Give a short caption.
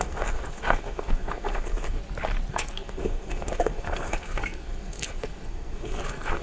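Close-miked chewing and wet mouth sounds of eating cream spaghetti mixed with glass noodles, with noodles slurped in.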